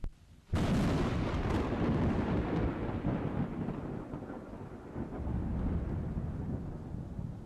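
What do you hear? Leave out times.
Thunder from a close lightning strike.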